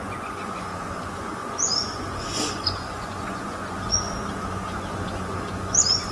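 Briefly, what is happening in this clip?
Songbirds chirping and singing.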